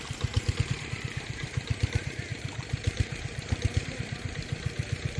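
A small engine running at idle with a rapid, even thumping beat.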